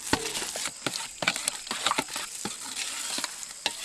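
Metal spoon stirring mayonnaise and chilli garlic sauce in a stainless steel bowl: irregular scrapes and clinks against the bowl, a few each second.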